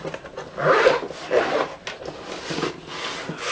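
Zipper of a soft marker case being pulled open around its edge in about five short pulls.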